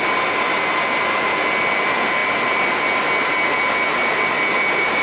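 Steady drone and hiss of hatchery machinery, with a constant high whine over it.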